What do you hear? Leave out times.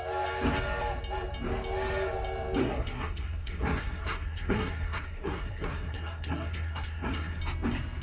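A multi-tone horn or whistle chord sounding in three long blasts.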